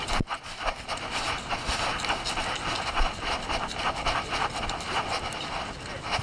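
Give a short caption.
Movement noise from a dog carrying a camera strapped under its chin.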